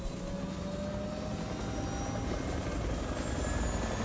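Helicopter turbine and rotor running steadily, with a thin whine that slowly rises in pitch during the first couple of seconds.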